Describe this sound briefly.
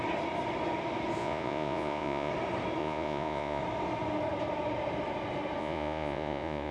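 Alstom C830 metro train running at speed.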